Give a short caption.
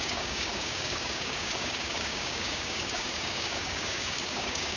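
Steady heavy rain falling on forest foliage, an even hiss with scattered individual drops ticking close by.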